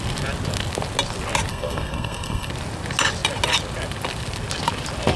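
Slices of spam sizzling in oil in a small steel pan, with metal tongs clicking and scraping against the pan as the slices are turned. Several sharp clicks; the loudest comes about three seconds in.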